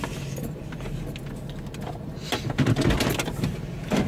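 Car engine idling, heard from inside the cabin as a steady low hum. A cluster of clicks and knocks comes about two seconds in, with single knocks later, from the driver shifting about in his seat.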